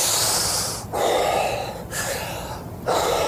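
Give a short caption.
A man breathing hard and fast through the mouth as a deliberate breathwork exercise.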